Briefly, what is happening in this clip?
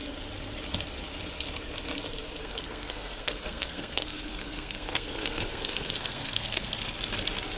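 Model railway diesel locomotive running along the track with its wagons: a steady whirring hiss from the motor and wheels, with a stream of small clicks as the wheels cross rail joints and points.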